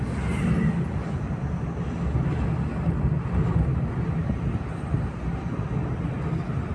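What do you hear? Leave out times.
Steady road and engine rumble of a vehicle driving along a highway.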